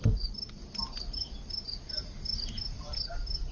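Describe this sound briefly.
Crickets chirping in a steady, high-pitched, rapidly pulsing chorus.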